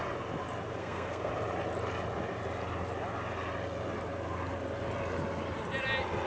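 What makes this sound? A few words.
voices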